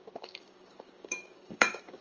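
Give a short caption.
A person eating stuffed bell pepper.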